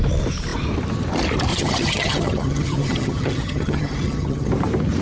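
Wind buffeting the microphone on open water from a fishing kayak, a steady low rumble, with a few light knocks of handling on the boat.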